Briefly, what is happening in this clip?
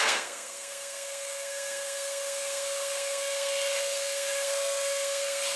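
Beeswax comb-foundation casting and embossing machine running with a steady even hum.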